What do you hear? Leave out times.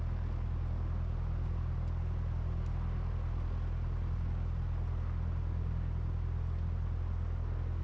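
Single-engine light aircraft's piston engine and propeller running steadily, heard from inside the cockpit.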